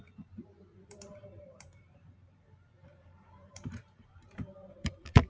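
Scattered clicks and taps of a computer keyboard and mouse, a few at a time, with a quiet stretch in the middle and the loudest clicks about five seconds in.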